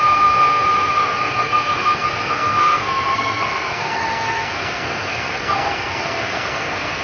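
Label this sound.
flute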